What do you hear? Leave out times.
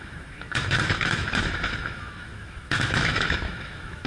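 Aerial firework shells bursting in a steady rhythm.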